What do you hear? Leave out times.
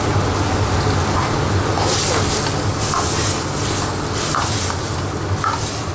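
Metal ladle stirring and scraping thick chana masala in a steel kadai on a gas burner.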